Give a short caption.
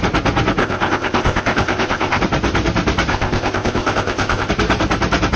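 Vale of Rheidol narrow-gauge steam locomotive running at speed, heard from the footplate: a fast, continuous rattle of exhaust beats and running noise.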